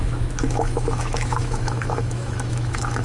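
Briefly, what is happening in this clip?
A spoon stirring shrimp boil in a stockpot: faint liquid sloshing with scattered light clicks.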